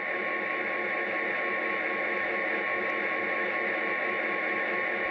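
O gauge model EMD GP30 diesel locomotive's onboard sound system playing a steady diesel engine sound.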